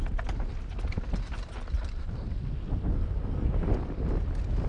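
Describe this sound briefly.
Wind buffeting a helmet-mounted action camera's microphone at speed, a continuous low rumble, with the rattle and knocks of a mountain bike running fast over a rough dirt trail.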